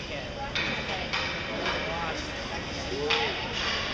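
Ice rink ambience: indistinct, echoing voices of children and spectators under a steady hiss, broken by several short scraping hisses.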